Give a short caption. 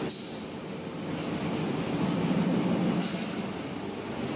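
Steel drum production line machinery running: a loud, steady mechanical din from the drum-forming machines.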